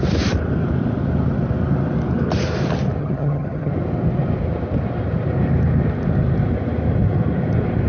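BNSF intermodal freight train rolling past with a steady low rumble, with two short hisses, about half a second in and again about two and a half seconds in.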